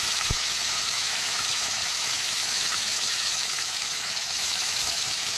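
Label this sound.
frying fish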